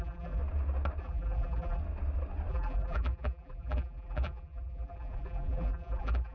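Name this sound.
car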